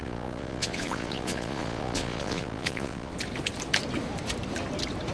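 Water trickling and dripping, with irregular small sharp drips over a faint steady wash.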